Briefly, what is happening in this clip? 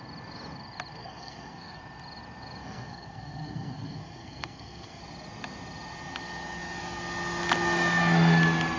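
Electric motor and propeller of an E-flite Cessna 150 Carbon-Z RC plane flying past.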